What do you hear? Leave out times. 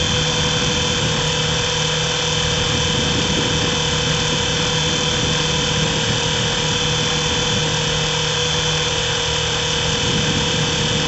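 Small RC helicopter's motor and rotors running with a steady, loud whine, heard from the camera carried aboard. The pitch shifts slightly now and then as it flies.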